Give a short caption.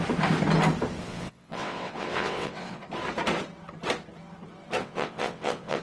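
Epson EcoTank ET-8550 inkjet printer printing a test page: its paper-feed and print-head mechanism whirs and clicks.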